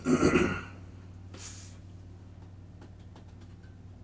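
A man's short, breathy exhale near the start and a fainter breath about one and a half seconds in, then a few light clicks of handling, over the low steady hum of a washer and dryer running.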